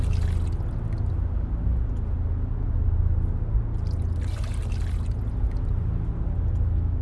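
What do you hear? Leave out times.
Water scooped up in cupped hands and poured back down, four short splashing pours spread through the stretch, over a low steady droning hum.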